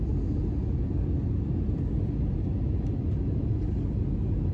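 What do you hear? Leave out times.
Airbus A320's CFM56 turbofan engines and airflow, heard from inside the cabin during the landing approach, as a steady deep rumble with a faint steady whine above it.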